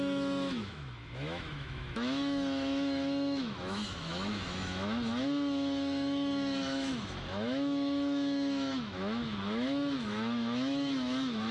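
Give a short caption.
Polaris 850 two-stroke twin snowmobile engine with SLP Stage 2 twin pipes, revved hard and let off again and again while pushing through deep powder.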